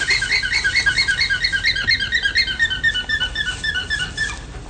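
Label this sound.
animal call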